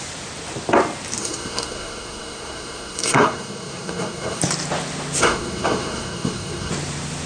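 Drinking glass knocking against a ceramic saucer as it is worked off a set panna cotta: a light knock about half a second in, a sharp louder knock about halfway, then a few faint clicks and taps.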